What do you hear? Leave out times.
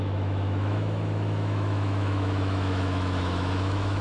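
Oliver 1555 tractor engine running steadily under the operator's seat.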